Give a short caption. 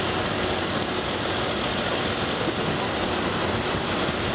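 Diesel engines of heavy construction machinery, tracked excavators and a crawler crane, running together in a steady din with a steady hum.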